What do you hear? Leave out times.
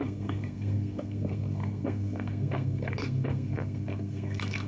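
Close-miked chewing, with irregular crunches and wet mouth clicks, over a steady low hum.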